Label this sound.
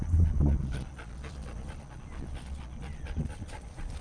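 dog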